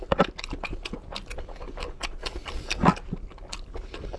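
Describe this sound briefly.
Close-miked eating: biting into and chewing raw red bell pepper, soft slices and cherry tomatoes.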